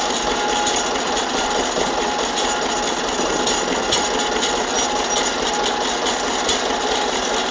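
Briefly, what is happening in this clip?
Small tractor's engine running steadily and loud as its front loader scoops and lifts manure.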